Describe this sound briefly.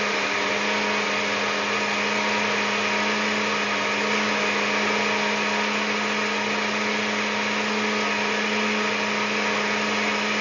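Countertop blender running on its blend setting, mixing a creamy fruit-and-vegetable smoothie with milk and ice.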